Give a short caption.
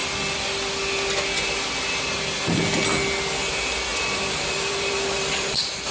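Steady machinery hum and hiss with a tone that pulses on and off in a regular beat.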